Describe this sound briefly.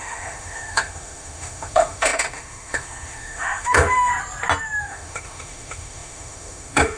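Sharp knocks of a pointed metal tool struck by hand and driven through the bottom of an empty tin can, punching drainage holes; about ten strikes at uneven intervals.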